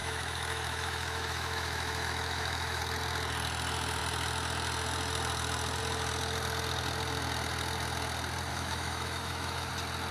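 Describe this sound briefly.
A farm tractor's diesel engine runs steadily under load while working a field.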